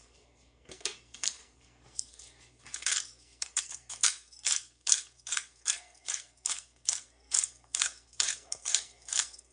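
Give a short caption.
Hand-twisted pepper mill grinding black peppercorns.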